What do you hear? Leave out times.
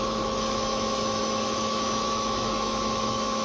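CNC machine running steadily: a constant machine hum and whine over a noisy rush, with no pauses or knocks.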